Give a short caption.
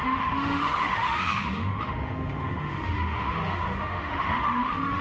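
A car drifting in circles, its tyres screeching steadily, with the engine revving up and down beneath the squeal.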